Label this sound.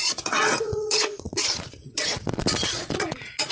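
stirring pan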